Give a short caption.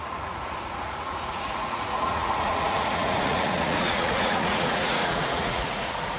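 Electric locomotive hauling a goods train, approaching and passing.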